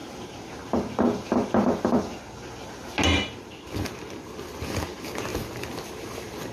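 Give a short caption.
Wooden spatula tapping and scraping against a glass baking dish while spreading a thick cream sauce.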